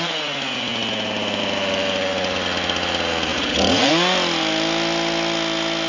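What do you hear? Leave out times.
Stihl two-stroke chainsaw cutting a notch into a peeled log at high revs.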